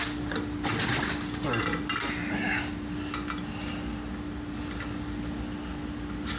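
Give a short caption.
Small metal clinks and clicks as steel bolts and washers are fitted into a pinion-yoke holding tool on a differential's pinion yoke, coming in scattered groups, over a steady low hum.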